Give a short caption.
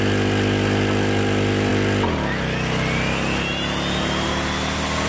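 Champion portable generator's single-cylinder engine running steadily.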